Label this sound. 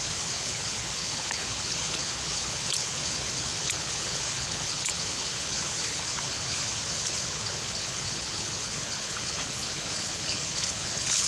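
ambience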